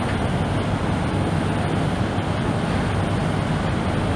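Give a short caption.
Steady, deep brown noise.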